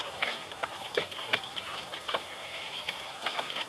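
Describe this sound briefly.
Water lapping and trickling against a small sailboat's hull, with many small irregular clicks and knocks throughout.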